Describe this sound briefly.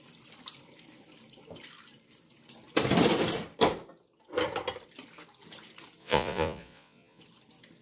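Dishes washed by hand in a stainless steel sink: tap water splashes over plates and bowls in about six short bursts, with china plates knocking together and sponge scrubbing in between.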